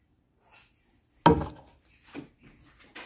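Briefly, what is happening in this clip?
Metal serving spoon clinking against a steel pan and plate while scooping pasta.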